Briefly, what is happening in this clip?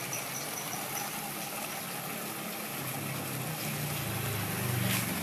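Aquarium water pump running steadily, feeding water that flows and trickles through a home-made two-compartment overhead biological filter.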